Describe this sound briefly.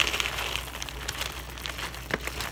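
Plastic snack packaging crinkling and rustling as it is handled: a bag of roasted sunflower kernels and a zip-top plastic bag.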